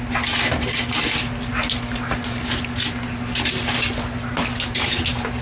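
Scattered rustles, light knocks and clicks of toys and a phone being handled, strongest near the start and just before the end, over a steady low hum.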